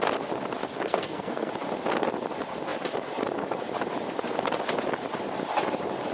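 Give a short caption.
A passenger train running steadily, with the rumble and irregular clicking of its wheels on the rails, and wind rushing over the microphone held out of the carriage window.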